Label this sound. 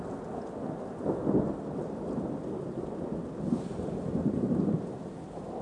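thunder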